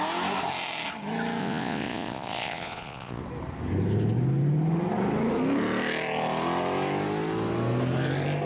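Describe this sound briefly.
Performance car engines accelerating hard, one pull after another, the engine note climbing in pitch several times over.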